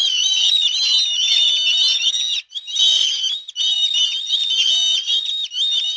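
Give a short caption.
A flock of seabirds calling over one another, high and shrill, with a couple of brief lulls.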